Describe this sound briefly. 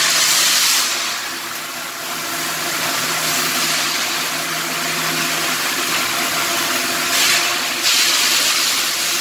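Stick (SMAW) arc welding: the arc gives a steady hiss that drops out briefly a few times between runs, over a steady machine hum.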